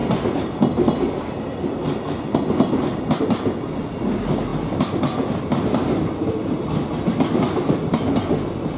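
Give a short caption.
Freight train of container flatcars rolling past close by: a steady rumble of wheels on rail with a continuous clickety-clack of wheelsets over rail joints.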